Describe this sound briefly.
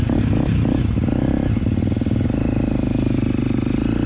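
Husqvarna FC four-stroke dirt bike engine, heard from the rider's seat, running at low revs while riding slowly.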